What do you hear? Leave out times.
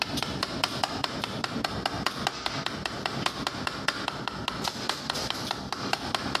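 Metal fork beating egg whites to a froth in a ceramic plate: rapid, steady clicking of the tines against the plate.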